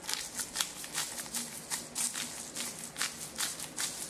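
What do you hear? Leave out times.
A hand-twisted pepper mill grinding over a bowl of diced raw pork.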